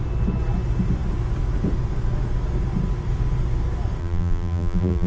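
Steady low background hum, with a brief faint voice about five seconds in.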